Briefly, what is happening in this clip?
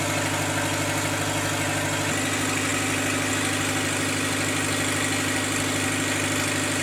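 Lister four-cylinder diesel generator engine running steadily.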